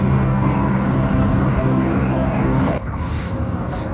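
A steady low engine hum, like a vehicle idling, which drops away suddenly about three seconds in, followed by two brief soft hisses.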